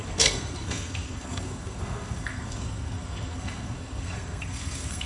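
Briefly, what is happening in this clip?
Quesadillas sizzling in a frying pan over a gas burner, an even hiss with scattered small crackles over a low steady hum.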